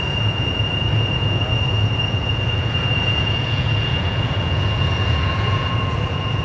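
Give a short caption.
Steel wheel flanges of slow-rolling double-stack intermodal cars squealing against the rail as the train rounds a tight curve: one steady high-pitched squeal held throughout, over the low rolling rumble of the passing cars.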